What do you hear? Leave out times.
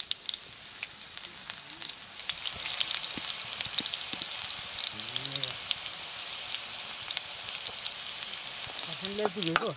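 Food frying in hot oil in a black iron wok over a wood fire.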